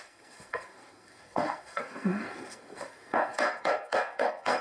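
Snap-together laminate floor plank being knocked into its locking joint: a few scattered knocks and some scraping, then a quick even run of hammer blows, about four a second, seating the plank.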